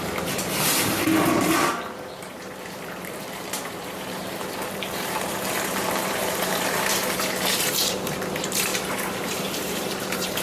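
Hot water pouring from a kettle valve through a tube into an empty plastic cooler mash tun, a steady splashing fill as the first bed of water builds on the bottom. A brief louder noise comes about one and a half seconds in, over a faint steady low hum.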